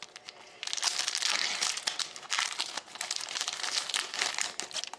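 Foil wrapper of a hockey card pack crinkling and crackling as it is pulled open by hand. The sound starts about a second in and stops shortly before the end.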